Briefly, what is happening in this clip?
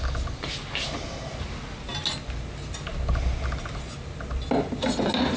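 A thin diamond-plate metal sheet with cut-outs clinking and rattling as it is handled and fitted against the front of a plastic tool box.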